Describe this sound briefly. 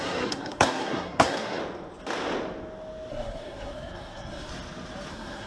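Pistol shots from a custom 9mm Glock-pattern pistol built on a Lone Wolf Timberwolf compact frame with a Suarez V5 slide, fired at an indoor range. There are about six shots in uneven groups, the first three quickly one after another, each echoing off the range walls.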